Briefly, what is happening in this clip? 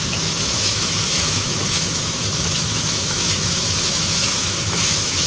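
Pork strips and dried tofu strips sizzling steadily in a hot nonstick wok while being stirred and turned with a wooden spatula.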